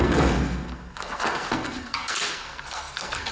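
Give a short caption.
Hands handling cardboard packaging and plastic parts: boxes and inserts rustling and scraping, and a power adapter and its plug attachments set down with light knocks and clicks.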